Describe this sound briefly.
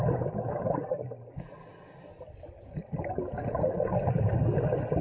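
Scuba diver breathing through a regulator underwater.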